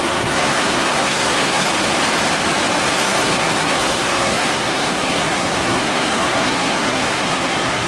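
Steady rushing noise of strong wind and breaking waves on a rough sea.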